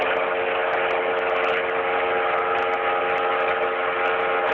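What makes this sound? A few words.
boat motor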